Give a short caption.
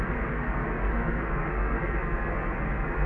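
Steady, soft layered sleep noise, deep and muffled, with its weight in the low rumble and no hiss on top.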